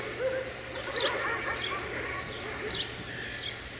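Birds chirping: short, high, quickly falling calls repeated about once or twice a second, with other wavering calls lower down in the first second or so, over a faint steady low hum.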